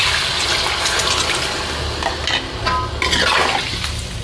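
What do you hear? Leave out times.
Water poured from a plastic jug into a hot stainless-steel wok of fried tofu and eggs in cooked spice paste, with a steady wash of liquid and frying noise.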